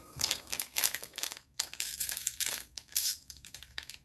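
Foil trading-card booster pack crinkling in irregular bursts as it is handled and gripped by its top edge to tear it open.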